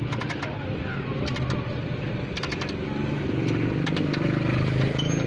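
Hand ratchet wrench clicking in three short runs while turning the rear shock absorber's lower mounting bolt. A motor vehicle's engine runs steadily underneath, growing louder about halfway through, and is the loudest sound.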